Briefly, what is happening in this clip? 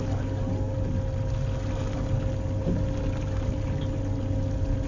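A fishing boat's engine running steadily as a constant hum.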